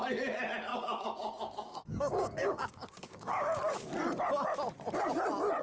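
Dogs next door barking in a loud, nearly continuous run, with a brief break about one and a half seconds in.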